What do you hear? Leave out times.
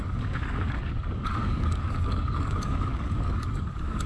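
Mountain bike descending a dirt and loose-rock trail: tyres rolling over the ground, wind buffeting the microphone, and many short rattles and clicks from the bike over bumps. A steady high buzz runs under it.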